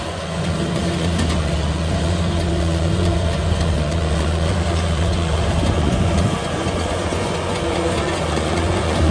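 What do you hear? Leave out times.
A D20P bulldozer's diesel engine running steadily as the machine works.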